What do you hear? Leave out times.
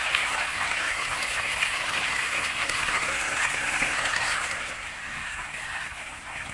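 Shallow stream running over rocks.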